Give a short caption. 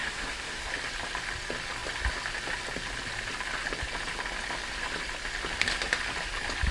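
Steady sizzling hiss of food cooking on the stovetop.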